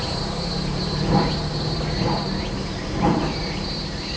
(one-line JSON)
{"title": "Woody House, 桃米里 Puli Township, Nantou County - Cicadas cry and Birds singing", "date": "2015-08-26 09:02:00", "description": "Cicadas cry, Birds singing\nZoom H2n MS+XY", "latitude": "23.94", "longitude": "120.92", "altitude": "495", "timezone": "Asia/Taipei"}